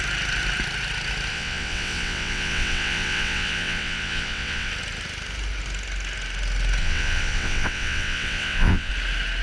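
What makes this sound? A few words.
kart engine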